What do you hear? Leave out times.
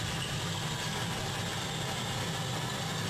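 Steady rushing of running water with a deep low rumble, played over loudspeakers in a room.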